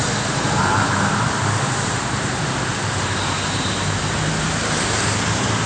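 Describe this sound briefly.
Steady engine and traffic noise: a constant low motor hum under an even wash of road traffic.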